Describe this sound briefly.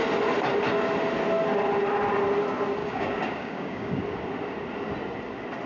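Seibu 20000 series electric train running along the platform: a steady motor whine over the clatter of wheels on the rail joints.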